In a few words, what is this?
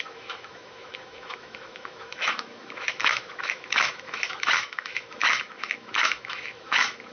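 toy car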